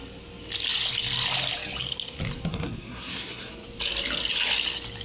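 Strained ground-rice liquid for horchata poured from a plastic bowl into a plastic pitcher of water, splashing in two spells: the first about a second in, the second louder near the end.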